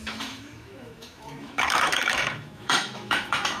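Handling noise: a brief rustle about two seconds in, then a sharp click and several lighter clicks and knocks.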